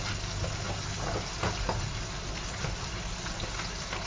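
Rindless bacon sizzling in a hot frying pan on a gas burner: a steady frying hiss broken by small crackling pops, the loudest about one and a half seconds in.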